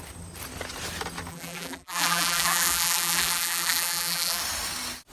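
Winter rye seed handled while filling a hand-crank broadcast spreader: faint rattling ticks of grain, then, about halfway through, a louder steady hiss of seed pouring that lasts about three seconds.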